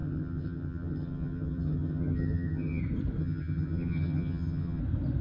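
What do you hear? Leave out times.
Distant jet airliner passing high overhead: a steady low rumble.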